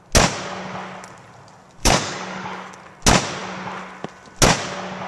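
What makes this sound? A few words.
pistol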